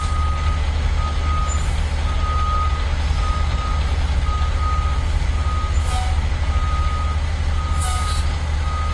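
Fire truck backup alarm beeping, just over one beep a second, over the steady low running of an idling diesel fire engine, with a few short hisses.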